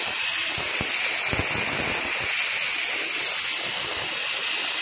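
Compressed natural gas hissing steadily out of a car's opened CNG cylinder as it is emptied before hydrostatic testing.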